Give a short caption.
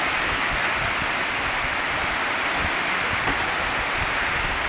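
Heavy rain pouring steadily onto a paved street and the standing water on it, an even, unbroken hiss of downpour.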